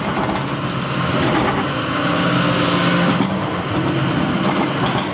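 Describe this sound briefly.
Caterpillar 330F hydraulic excavator's diesel engine running steadily under working load, with occasional sharp knocks and crunches as the bucket tears out a thuja hedge and its root soil.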